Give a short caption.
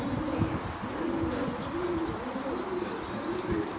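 Pigeons cooing, several overlapping and continuous, each coo a short low rise and fall, with faint chirps of small birds above them.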